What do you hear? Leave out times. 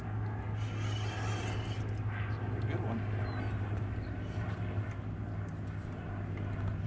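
Boat motor running with a steady low drone.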